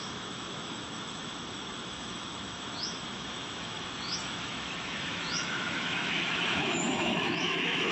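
Outdoor woodland ambience: short, high, rising chirps recur every second or so over a steady background hiss. In the last two seconds a broad rushing noise swells up and grows louder.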